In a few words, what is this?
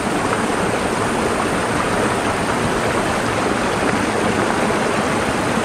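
noise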